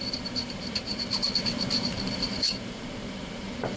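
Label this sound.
file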